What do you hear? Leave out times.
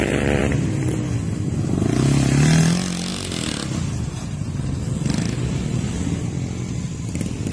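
Old pickup truck's engine revving hard on a dirt track, its pitch climbing and dropping again and again as the driver accelerates and lifts off.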